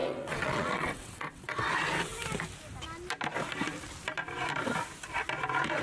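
A long metal spatula stirring and turning a big pot of steaming cooked mutton biryani: rice rustling, with the blade scraping and knocking against the pot many times.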